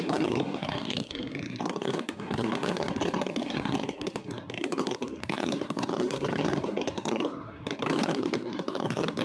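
Fireworks display: rapid, continuous volleys of aerial shell bursts and crackling, easing briefly a few times.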